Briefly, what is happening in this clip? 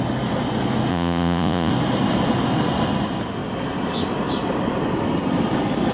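Coleman InstaStart propane grill stove's burner running under a lidded pot of steaming water: a steady rushing hiss that dips briefly a few times.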